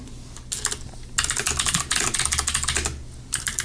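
Fast typing on a computer keyboard, a quick run of keystrokes that starts about a second in.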